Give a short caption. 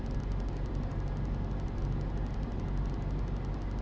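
Steady road noise of a car being driven, heard from inside the cabin: a low engine hum and tyre noise on asphalt, holding level throughout.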